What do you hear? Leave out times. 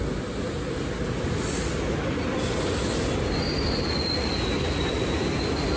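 SEPTA Regional Rail electric train rumbling into an underground station platform.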